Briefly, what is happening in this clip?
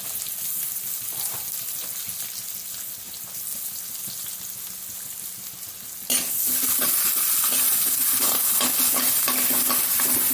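Chopped onion frying in hot ghee in a steel kadhai, sizzling steadily.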